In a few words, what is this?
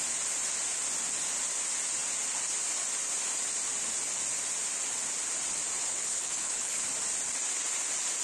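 rain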